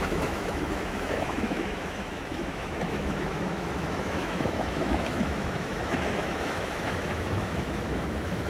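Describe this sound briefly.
Sea waves breaking and washing ashore in a steady, rushing wash that swells and eases. Wind gusts hit the microphone now and then as low thumps.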